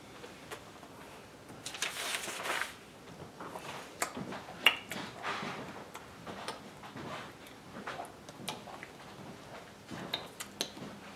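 Light rustling and scattered soft taps from hands and sleeves moving, with a longer rustle about one and a half seconds in and a sharper tap about four and a half seconds in.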